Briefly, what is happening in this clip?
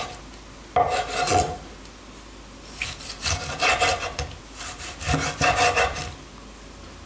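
Chef's knife slicing raw squid into rings on a wooden cutting board: short runs of quick cuts.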